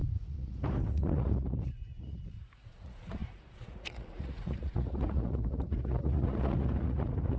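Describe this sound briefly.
Strong wind buffeting the microphone.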